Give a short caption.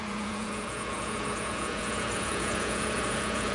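Refrigerator running with its freezer open.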